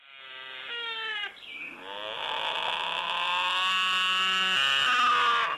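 Binturong (bearcat) calling: a few short, wavering calls that fall in pitch, then one long drawn-out call that cuts off suddenly near the end.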